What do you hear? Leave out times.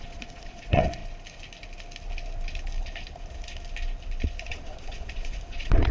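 Underwater sound of a diver moving with a speargun.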